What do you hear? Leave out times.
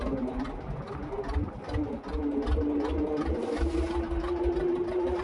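Small boat's engine running steadily under way.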